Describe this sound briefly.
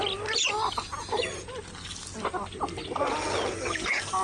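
A mixed flock of hens and roosters (Dekalb, Rhode Island Red, Black Australorp and native chickens) clucking while they peck at feed, with scattered short calls.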